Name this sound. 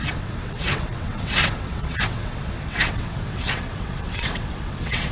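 sprocket nut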